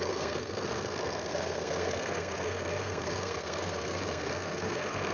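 Old sewing machine running fast, its needle stitching steadily through sequinned fabric with a rapid, even mechanical rattle and a low hum underneath.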